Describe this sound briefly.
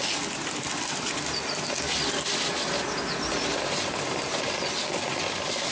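Thin paper rustling and crinkling as fingers in rubber finger cots handle and fold it.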